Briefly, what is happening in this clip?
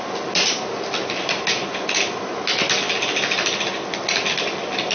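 Typing on a computer keyboard.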